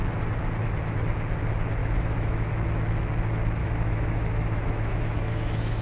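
A steady, low, rumbling drone with held low tones. Near the end a rising hiss swells in above it.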